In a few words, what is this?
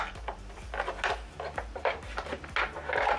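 soundbar handling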